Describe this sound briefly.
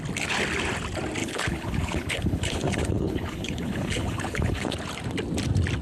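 Water slapping and lapping against a small outrigger boat at sea, with wind on the microphone and scattered sharp knocks and clicks.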